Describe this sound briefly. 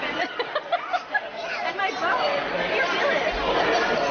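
Chatter: several people talking close by over the babble of a busy dining room.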